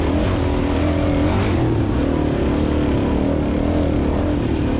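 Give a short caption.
Dual-sport motorcycle engine running continuously, its pitch rising and falling as the throttle is worked.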